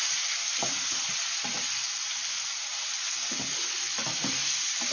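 Spice-marinated chicken pieces sizzling as they fry in oil in a non-stick pan, with a spatula scraping and turning them every second or so.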